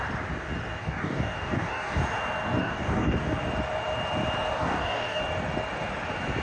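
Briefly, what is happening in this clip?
Jet airliner taking off: the engines make a steady rushing noise with a faint high whine.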